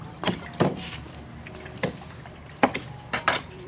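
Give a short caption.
Kitchen knife chopping greens on a round wooden cutting board: about ten sharp knocks at an uneven pace.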